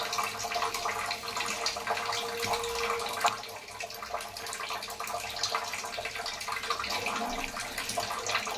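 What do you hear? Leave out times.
Wet squelching and clicking as a hand mixes raw prawns with salt and turmeric in a steel plate.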